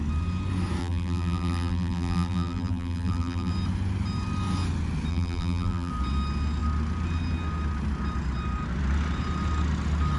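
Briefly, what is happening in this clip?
Heavy diesel engines of a wheel loader and dump trucks running steadily.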